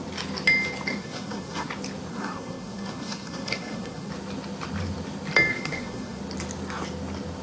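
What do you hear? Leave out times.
Soft chewing and mouth sounds of someone eating cold beet soup with boiled egg, with light clicks of a spoon against a ceramic bowl.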